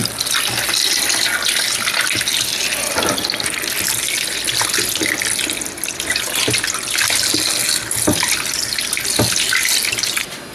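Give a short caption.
Tap water running into a metal pot of cut-up offal and sausage as hands rub and turn the pieces to rinse them, with splashing and sloshing.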